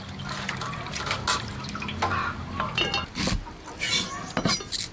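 Hands swishing greens in a metal basin of water. After about three seconds it gives way to a knife slicing garlic cloves on a wooden cutting board, a few sharp knocks.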